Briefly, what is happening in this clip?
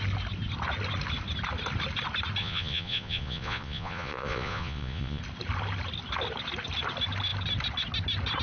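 Hands splashing and sloshing in shallow muddy water while feeling for fish.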